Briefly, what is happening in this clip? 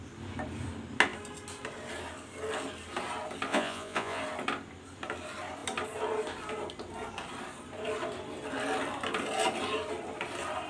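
Steel spatula scraping and stirring milk in a nonstick frying pan, irregular rubbing strokes against the pan with a couple of sharper clicks.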